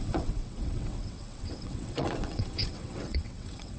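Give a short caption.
Wind rumbling on the microphone, with a faint steady high-pitched tone and a few sharp knocks and clicks.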